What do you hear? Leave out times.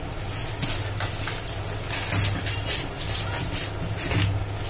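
Kitchen dishes and containers being handled on a counter: scattered light clinks and knocks.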